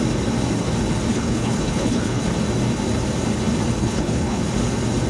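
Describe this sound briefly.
Propane gas burner firing an open flame, a steady loud rush with most of its energy low. It is fed at higher pressure through a new regulator, which gives a bigger and way noisier flame.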